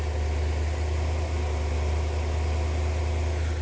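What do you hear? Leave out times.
1957 Ford Thunderbird's Y-block V8 idling steadily while its ignition timing is being set by turning the distributor.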